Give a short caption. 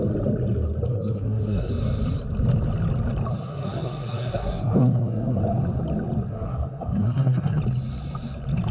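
Underwater sound of scuba diving.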